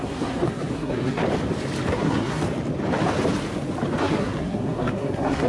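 Wind buffeting the microphone over the steady rush of a small motorboat moving through choppy sea, with irregular gusts and splashes of water.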